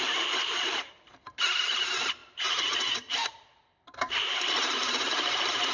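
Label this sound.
drill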